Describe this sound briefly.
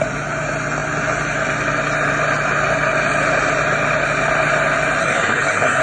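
SAKI electric Turkish coffee maker brewing.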